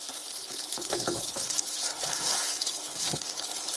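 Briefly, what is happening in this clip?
Hot mustard oil sizzling in a frying pan while a wooden spatula stirs and tosses pieces of steamed pathor with mustard seeds, scraping against the pan.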